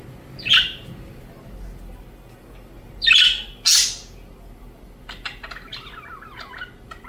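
Budgerigar calling: one sharp call about half a second in, two loud calls close together near the middle, then a run of quick, chattering warble chirps in the second half.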